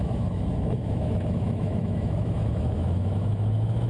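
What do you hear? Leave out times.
Cessna 150's four-cylinder engine running at full takeoff power with the propeller turning.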